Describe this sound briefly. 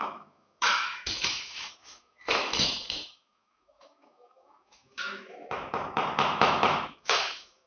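Wooden hammer handle tapping a marble tile down into wet mortar in quick runs of light taps, four spells with short pauses between them.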